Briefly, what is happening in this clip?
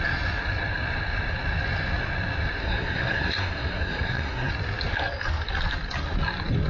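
Bicycle in motion: a steady low rumble of tyres and wind with a steady high whine, and the bike rattling and clinking.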